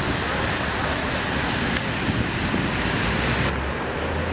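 Street traffic on wet pavement: a steady hiss of tyres through rainwater over the low rumble of bus and car engines. The hiss drops off suddenly about three and a half seconds in.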